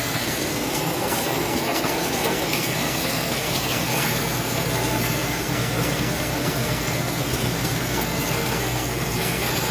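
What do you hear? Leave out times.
A half-horsepower water pump running steadily with a low hum, while the water it returns churns and splashes in the hot tub.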